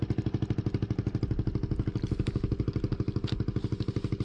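A motorized outrigger boat's small engine running steadily, an even putt-putt of about a dozen beats a second, with a few light ticks in the middle.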